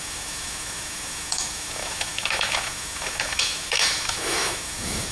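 A handful of faint, scattered computer mouse clicks over a steady low hiss, as windows are opened on screen.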